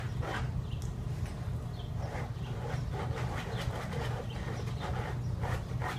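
A dog faintly sniffing and scratching as it noses and paws at a flattened folding-chair frame, in short scrappy bursts.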